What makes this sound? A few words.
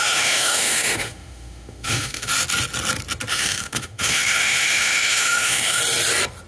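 frost scraping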